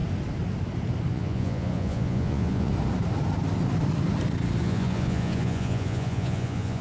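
Steady low rumbling background noise with no distinct events, swelling slightly in the middle.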